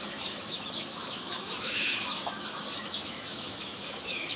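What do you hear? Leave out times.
Many birds chirping and calling steadily.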